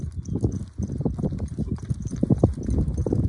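Hoofbeats of Thoroughbred racehorses under riders on a dirt training track, a rapid, irregular run of thuds as they pass close by.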